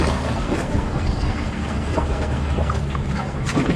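Small waves lapping and splashing against the jetty's rocks, over a steady low rumble.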